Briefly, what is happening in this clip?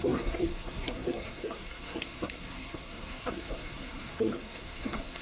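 Small waves lapping and knocking irregularly against the hull of an aluminium boat, faint.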